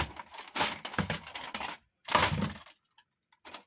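Plastic and metal parts of an HP multifunction printer clattering and knocking as it is pulled apart by hand. There is a louder clatter a little past two seconds in, then only a few light clicks.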